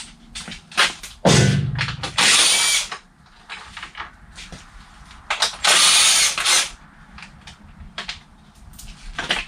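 A power tool runs in two short bursts of about a second each, a few seconds apart. Between them come scattered clicks and knocks of tools and parts being handled.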